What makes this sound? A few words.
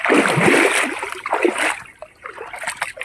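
water splash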